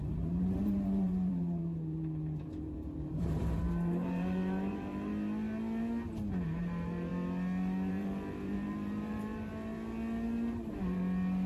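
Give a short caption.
Honda H-series inline-four engine pulling hard on track, heard from inside the car's cabin.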